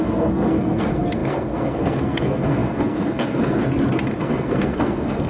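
Chichibu Railway 6000 series electric train running, heard from inside the passenger car: steady rolling noise with scattered wheel clicks over the rail joints. A low steady hum fades out about one and a half seconds in.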